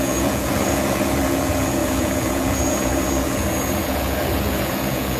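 Large 20-litre agricultural spraying multirotor drone hovering low, its propellers giving a steady, even hum with several layered tones.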